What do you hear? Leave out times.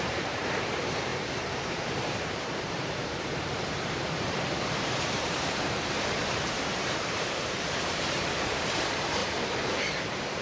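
Ocean surf breaking and washing over a rocky shoreline, a steady rush of waves and foam.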